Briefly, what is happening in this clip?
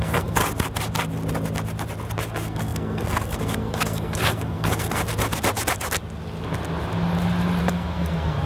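A motor vehicle engine running steadily.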